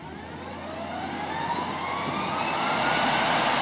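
Jet engine spooling up: a whine rising steadily in pitch over a rushing noise, growing louder throughout.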